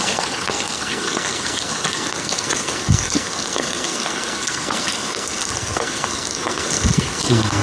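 Shallow creek water running over a rock bed, a steady rushing hiss. Sharp clicks are scattered through it, with a couple of low thumps.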